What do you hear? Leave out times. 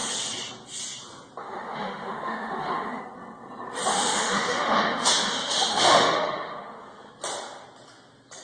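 A man breathing hard and forcefully while working under a heavy barbell in front squats, in hissing, gasping breaths.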